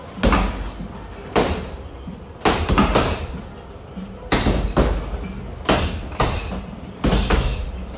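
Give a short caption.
Boxing gloves striking punching bags: irregular thuds and slaps, sometimes two or three in quick succession.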